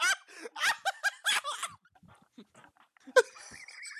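Laughter in short, broken bursts through the first two seconds, then a pause and another brief burst about three and a half seconds in.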